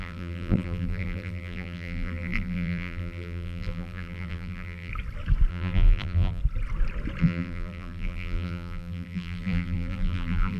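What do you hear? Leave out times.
Muffled underwater water noise around a camera held below the surface while snorkeling: a steady low rushing and sloshing of water.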